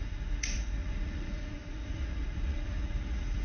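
A single short, sharp plastic click about half a second in from the red flow switch of a BD Floswitch arterial cannula being worked, closing the valve, over a faint low room hum.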